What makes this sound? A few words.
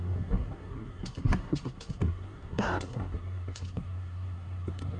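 computer keyboard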